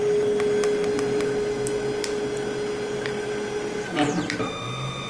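Genmitsu 3018 Pro CNC router's stepper motor driving the spindle carriage along the X axis: a faint, steady whine that stops about four seconds in, with a few light clicks. After it stops, a fainter, higher steady tone remains.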